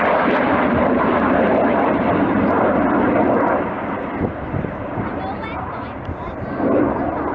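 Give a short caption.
Formation of Red Arrows BAE Hawk T1 jets passing overhead, their turbofan engines making a loud, steady jet noise.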